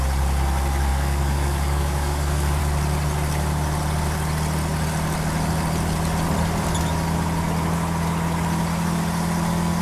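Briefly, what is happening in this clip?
Chrysler 251 flathead six-cylinder engine of a 1951 M37CDN army truck running steadily under way, heard from inside the cab.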